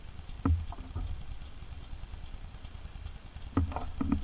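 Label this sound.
boat hull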